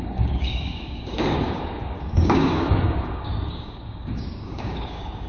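Squash rally: a squash ball struck by rackets and smacking off the court walls in a string of sharp hits, the loudest about two seconds in, echoing in the enclosed court. Short squeaks from shoes on the hardwood floor come between the hits.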